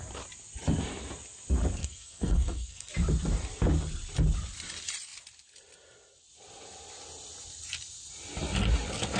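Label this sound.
footsteps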